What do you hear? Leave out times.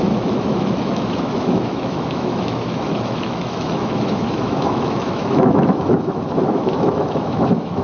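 Steady heavy rain with rolling thunder from a night thunderstorm.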